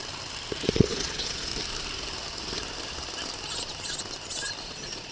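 A 5-inch gauge coal-fired Simplex steam locomotive and its passenger wagon running along the track: a steady running noise with a couple of sharp knocks about a second in.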